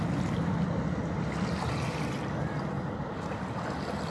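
Lake passenger ship's engines running with a steady low drone as it manoeuvres, over small waves washing on a pebble shore.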